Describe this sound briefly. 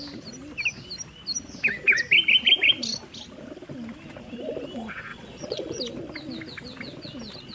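A flock of domestic pigeons cooing in a loft, a continuous low murmur, with many short high chirps and twitters over it throughout.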